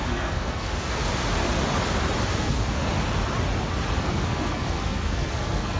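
Large ground-swell waves breaking and surging over a sea wall: a loud, steady rush of churning surf, with wind rumbling on the microphone.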